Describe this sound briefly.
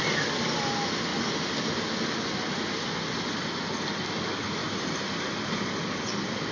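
Amusement-park kiddie train rolling on its small steel-tube track, its wheels rumbling and clattering on the rails.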